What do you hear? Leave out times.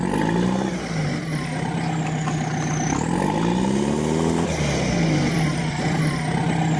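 A vehicle engine sound revving in slow repeated rises and falls of pitch.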